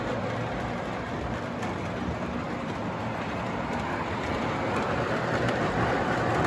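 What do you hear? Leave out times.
Model train running on its track through a Christmas tree display.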